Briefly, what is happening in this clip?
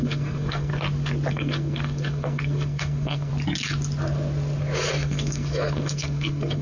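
Close-miked chewing and wet mouth clicks of a person eating whipped cream and donut.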